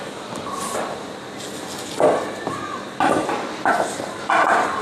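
Stainless steel bowl clinking: a series of sharp knocks, each with a short metallic ring, starting about two seconds in and coming roughly every half to one second, the loudest near the end.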